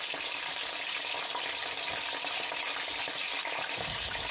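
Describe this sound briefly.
A whole flour-dusted pompano deep-frying in hot oil.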